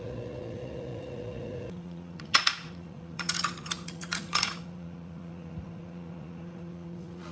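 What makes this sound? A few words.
tableware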